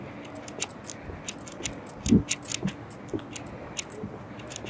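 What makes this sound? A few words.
clicking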